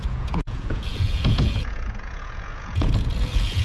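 BMX bike rolling over skatepark concrete with wind rumbling on the microphone, and a loud, sudden thump about three seconds in as the bike hits the ramp during the trick.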